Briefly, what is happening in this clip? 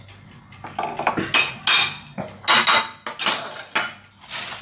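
A metal spoon scraping and clinking against a metal pizza pan and a plate: soft scrapes.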